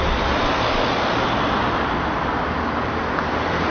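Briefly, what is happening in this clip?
City street traffic: a steady wash of cars and other motor vehicles running, swelling and fading as vehicles pass, with a louder stretch late on.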